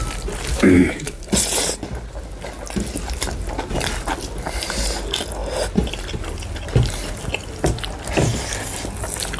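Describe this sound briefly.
Close-up wet eating sounds: chewing and lip-smacking, with fingers mixing rice and curry on brass plates. Many short, irregular clicks and taps.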